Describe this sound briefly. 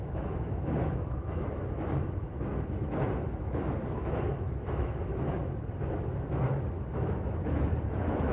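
JR East E217-series commuter train heard from inside the passenger car, running at speed.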